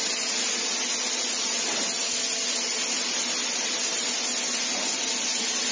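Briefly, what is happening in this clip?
Wet shotcrete machine spraying concrete: a loud, steady hiss of compressed air and concrete leaving the nozzle, over a steady machine hum, with a few faint knocks.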